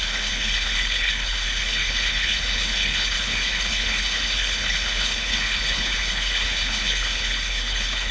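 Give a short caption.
Bellanca Decathlon's 150-horsepower Lycoming engine and propeller running steadily while the aeroplane comes in to land, mixed with steady wind rush on an outside, strut-mounted microphone.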